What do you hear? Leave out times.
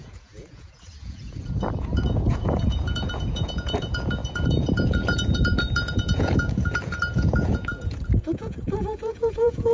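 Bells on a herd of goats clinking steadily as the goats move past, over footsteps on stony ground.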